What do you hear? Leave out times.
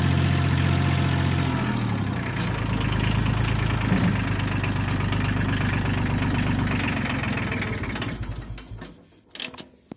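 Kubota compact tractor's diesel engine running steadily as it drives.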